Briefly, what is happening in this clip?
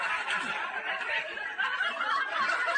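People laughing and snickering in short, broken bursts.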